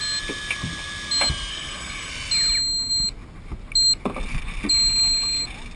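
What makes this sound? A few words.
electric fishing reel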